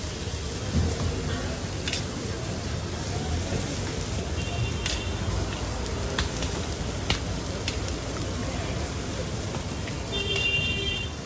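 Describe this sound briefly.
Steady sizzling hiss of chopped onions and chillies frying on a large flat iron griddle, with occasional single metal clinks.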